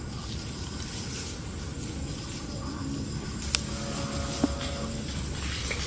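Outdoor ambience: a steady high-pitched insect drone over low background noise. A sharp click comes about three and a half seconds in, and a few short faint chirps near the end.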